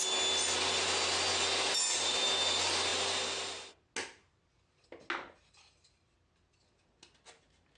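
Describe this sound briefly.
Homemade table saw running and cutting a row of box-joint finger slots in a wooden board held in a box joint jig.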